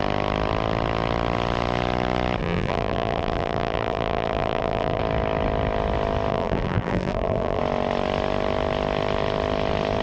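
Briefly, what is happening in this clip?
Honda GX160 single-cylinder engine of a minibike running at high speed, heard close from on board.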